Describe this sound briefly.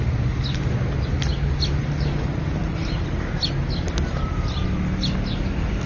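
Small birds chirping, many short high chirps overlapping throughout, over a steady low rumble.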